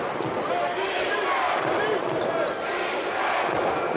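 A basketball bounced a handful of times on a hardwood court, uneven single dribbles rather than a steady rhythm. Sneakers squeak in short rising-and-falling chirps over a steady arena crowd murmur.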